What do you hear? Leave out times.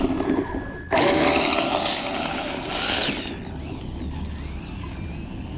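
Tamiya DF-03Ra 4WD radio-controlled rally car driving on snow: its electric motor and gears whine in bursts as the throttle is applied, over tyre and snow noise.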